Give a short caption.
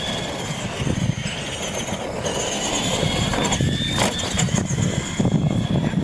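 Two R/C monster trucks racing: their electric motors whine high, rising as they accelerate and dropping as they ease off, several times over.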